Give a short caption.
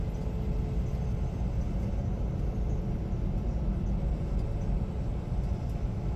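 Semi-truck running steadily down the road: a constant low engine and road rumble with a faint steady hum above it.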